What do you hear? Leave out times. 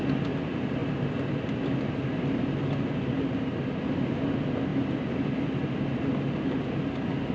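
Small village rice mill running steadily, its motor and milling machinery giving a loud, constant hum over a dense mechanical rattle.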